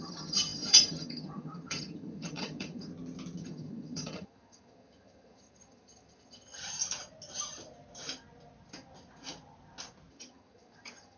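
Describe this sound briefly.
Scattered metallic clicks and clinks of hand tools and bicycle brake parts being handled while a brake cable is fitted and adjusted.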